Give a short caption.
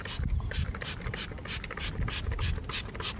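Trigger spray bottle pumped rapidly, misting iron fallout remover onto a car wheel.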